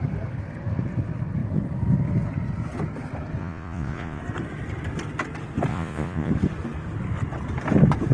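Wind buffeting the microphone over the sound of a small fishing boat rocking on open sea, with scattered knocks and clicks as a handline is hauled in over the gunwale, most of them about halfway through and near the end.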